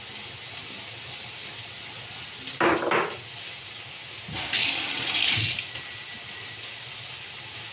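A glass bowl set down on the kitchen counter with a sharp double knock about two and a half seconds in, then a kitchen tap runs for about a second as hands are rinsed at the sink.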